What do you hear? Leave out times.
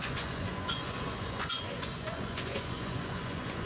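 Parathas sizzling on a large flat griddle.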